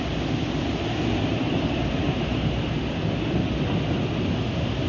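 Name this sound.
tram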